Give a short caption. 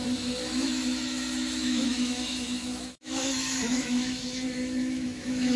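Internal poker concrete vibrator running with its head in fresh concrete, a steady high hum that sags slightly in pitch now and then as it takes load.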